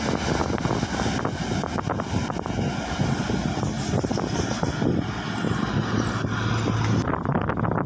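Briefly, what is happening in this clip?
Diesel bus and truck passing on a concrete road and driving away: engine and tyre noise.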